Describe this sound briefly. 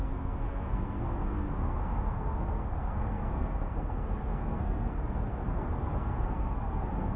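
Car driving at speed: loud, steady road, wind and engine noise.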